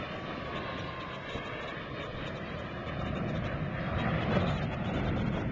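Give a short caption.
Jet engine noise from two Blue Angels F/A-18 Hornets flying by in formation.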